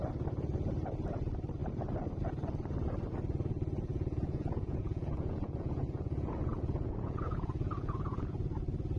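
Motorcycle riding at a steady pace: a constant engine and road drone mixed with low wind rumble on the microphone.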